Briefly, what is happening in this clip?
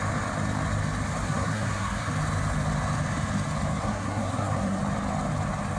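Helicopter idling on the ground after landing, its engine running and rotors turning with a steady, even beat.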